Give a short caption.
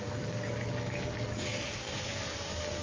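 Marinated chicken pieces sizzling in hot oil and fried onions in a steel kadai.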